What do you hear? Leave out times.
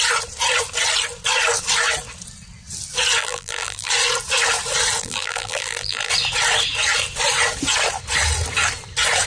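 Hand-milking a cow.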